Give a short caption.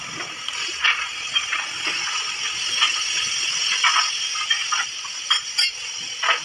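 Irregular metallic clicks and clanks from a tyre-remoulding mould press and hand tools as a remoulded tractor tyre is taken out and its curing rim is unbolted, over a steady high hiss.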